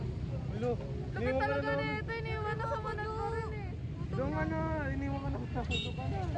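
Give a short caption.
People talking in a lively conversation over the steady low rumble of street traffic with motorcycles.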